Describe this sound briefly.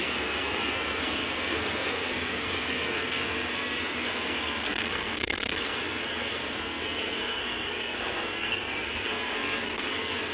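Cabin noise of a moving city bus.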